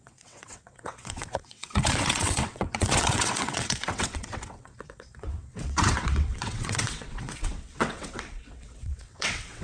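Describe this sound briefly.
Puppy moving about on a hardwood floor and a treadmill deck.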